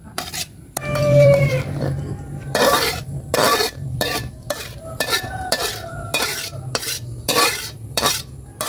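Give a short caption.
Metal spatula clanking and scraping against a metal wok, stirring a stir-fry and scraping it out onto a plate, in quick irregular strokes.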